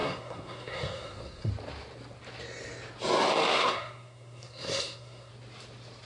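A person blowing his nose hard into a paper towel about three seconds in, with a shorter blow or sniff about a second later; paper rustles as the towel is pulled off near the start. His nose is running from the heat of a Carolina Reaper pepper.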